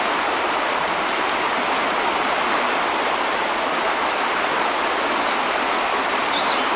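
Shallow river running over a stony bed: a steady, even rush of flowing water.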